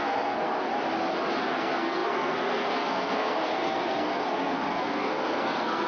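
A pack of short-track stock cars running at speed around an oval, their engines blending into one steady, loud drone whose pitch drifts slightly as the cars pass through the turns.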